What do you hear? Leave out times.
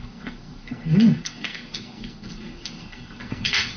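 Mukbang eating sounds.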